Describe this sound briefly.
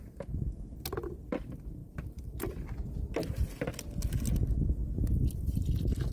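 Raw chicken pieces in an aluminium pot being washed.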